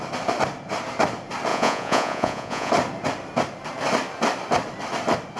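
A band of large rope-tensioned bass drums (Portuguese bombos) beaten with sticks in a fast, steady marching rhythm, about two strong beats a second with lighter strokes between.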